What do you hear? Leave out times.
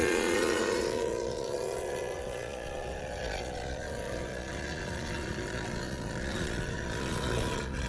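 Dodge Challenger HEMI V8s accelerating hard at full throttle, heard from inside one of the cars.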